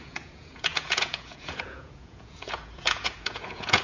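Knife sawing through a soft, wet flour-tortilla burrito on a paper wrapper, with the paper crinkling: a few bursts of short scratchy clicks with pauses between.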